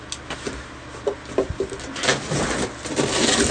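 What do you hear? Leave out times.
A knife cutting through packing tape on a cardboard guitar box.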